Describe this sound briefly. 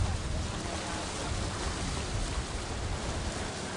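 Venetian water taxi under way.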